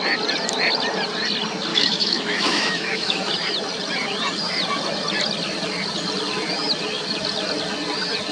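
Many wetland birds calling at once: short, squeaky chirps and calls overlapping densely and without pause, over a steady outdoor hiss.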